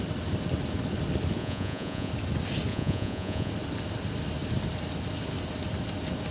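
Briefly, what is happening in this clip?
Motorboat engine running steadily under way: a constant drone with a steady hiss over it.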